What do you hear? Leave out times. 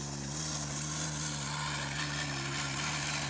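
Honda Odyssey FL250 buggy's single-cylinder two-stroke engine running at steady high revs.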